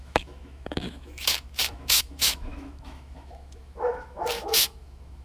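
Flex Seal liquid-rubber aerosol can spraying in short bursts, four in quick succession, then two more near the end, as a hole in a tire tread is filled. A dog barks about three and a half seconds in.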